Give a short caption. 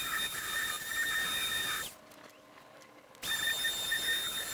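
Random orbital sander running on a hardwood tabletop with a high-pitched whine.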